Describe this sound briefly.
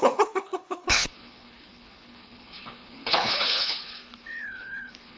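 A person laughing in a quick run of short bursts that fall in pitch, cut off abruptly by a click. Later comes a brief rush of noise and a short, thin, wavering squeak.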